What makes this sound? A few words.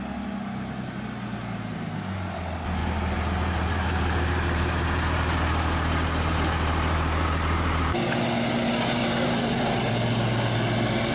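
riding mower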